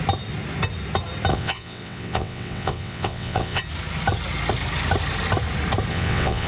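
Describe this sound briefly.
Meat cleaver chopping through raw chicken and bone onto a wooden chopping block: repeated sharp chops in quick runs. Under the chops runs a steady low hum of traffic.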